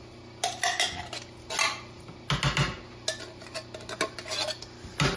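Metal spoon scraping and clinking inside an opened tin can as canned kidney beans are spooned out into a plastic colander. A few louder knocks come about two and a half seconds in and again near the end.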